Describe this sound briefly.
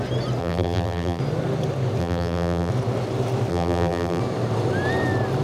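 Single outboard motor on a center-console boat running under way through choppy water, a steady low drone over the wash of spray and wind.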